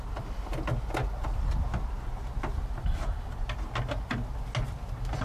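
Scattered light clicks and knocks at an irregular pace over a steady low rumble.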